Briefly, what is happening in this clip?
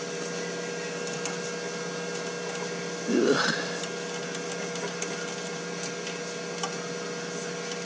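Steady electrical hum of a large-format inkjet printer standing open in maintenance mode while its capping station is swabbed clean.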